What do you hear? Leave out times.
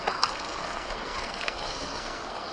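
Steady rush of shallow river water around the angler's legs, broken by short splashes and knocks as a small trout thrashes while being scooped into a landing net.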